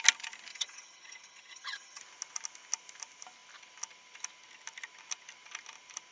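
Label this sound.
wire handling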